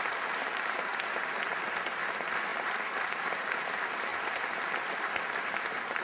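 Theatre audience applauding steadily, a dense even clapping at a curtain call.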